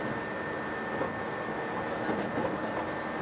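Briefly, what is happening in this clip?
Cabin running noise of a 117 series electric train under way: a steady rumble of wheels on rail with the hum of its traction motors and a constant high-pitched tone.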